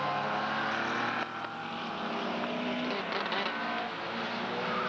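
Engines of several small saloon racing cars running hard on the track, their overlapping engine notes rising and falling as the cars race past. The sound changes abruptly about one and a half seconds in.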